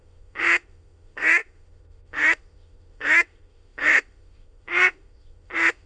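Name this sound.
duck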